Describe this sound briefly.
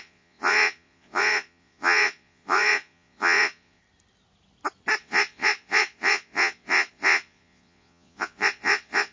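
Live decoy hen mallard quacking in series, calling to draw drakes in. First comes a slower run of seven quacks.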